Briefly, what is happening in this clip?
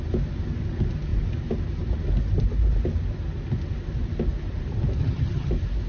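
Heavy rain falling on a car's roof and windshield, heard from inside the moving car: a steady low rumble of road and rain with many scattered sharp drop hits.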